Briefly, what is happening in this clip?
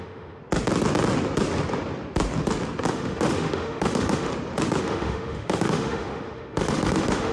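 Aerial fireworks display by Pirotecnia Tomás.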